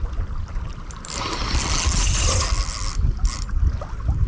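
Uneven low rumble of wind on the microphone over the sound of creek water.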